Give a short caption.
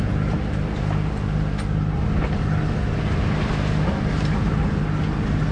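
Sailboat's inboard diesel engine running steadily at about half revs while motor-sailing.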